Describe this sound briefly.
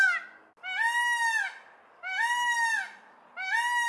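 Indian peacock calling.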